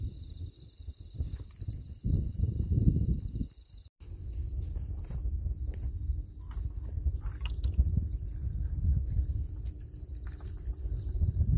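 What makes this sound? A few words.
cricket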